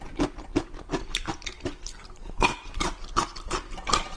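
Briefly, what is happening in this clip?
A person chewing food close to a clip-on microphone: a dense, unbroken run of crunching and wet mouth clicks, over a steady low hum.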